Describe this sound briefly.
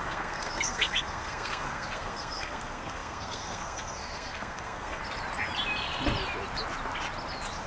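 Birds calling while feeding, over a steady background rush.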